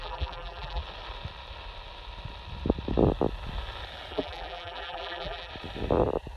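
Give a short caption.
Handheld CB radio tuned to channel 19 (27.185 MHz AM), its speaker hissing with receiver static. Faint, broken bits of distant voice-like signals come through, and there are a few louder bursts of noise.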